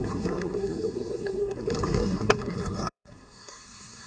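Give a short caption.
Scuba diver's regulator breathing underwater.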